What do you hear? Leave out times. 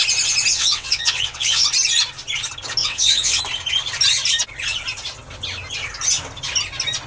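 Zebra finches calling.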